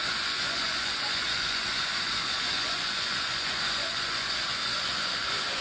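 Sawmill band saw running with a loud, steady high-pitched hiss that holds unchanged throughout.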